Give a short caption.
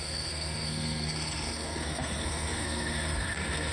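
Traxxas TRX-4 RC truck on Traxx tracks running as it tows a child on a sled over snow: a faint, steady electric-motor and track whir that grows slowly louder.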